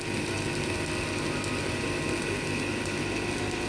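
A stuffed paratha cooking on a black iron tawa over a wood fire: a faint steady sizzle with a few soft ticks.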